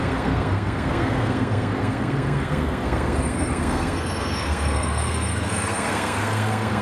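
City street traffic with cars, including a black Porsche GT3 RS, rolling past at low speed: a steady low engine rumble under tyre and road noise. Faint high thin tones come in about halfway through.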